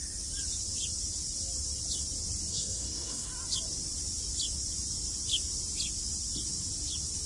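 A steady, high insect chorus throughout, with short, high, falling chirps repeating about once or twice a second.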